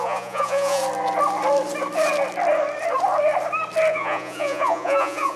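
Pack of rabbit hounds baying as they run a rabbit's trail, many voices overlapping in a continuous chorus.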